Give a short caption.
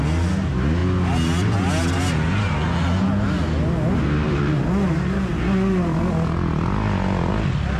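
Several off-road dirt bike engines revving up and down as riders pass close one after another, the pitch rising and falling again and again.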